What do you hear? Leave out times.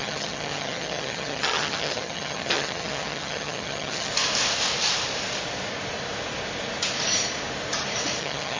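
Ice cubes clattering in several short bursts as they are scooped into a cup and tipped into a blender jar, over a steady background hiss.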